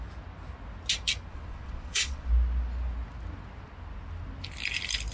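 Glassware and ice clinking at a café table: a few sharp taps of a spoon on glass, then a quick run of clinks near the end as ice rattles in a glass of iced drink being drunk from, over a low steady rumble.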